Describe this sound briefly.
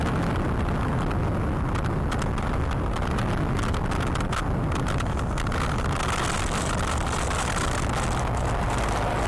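Loud wind rumble on a bicycle-mounted camera's microphone while riding, mixed with the running of a following concrete mixer truck.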